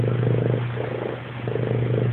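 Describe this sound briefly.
A domestic cat purring close up while it kneads a soft blanket.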